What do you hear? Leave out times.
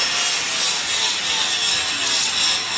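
Hot steel hissing and sizzling as it is quenched in a trough of water.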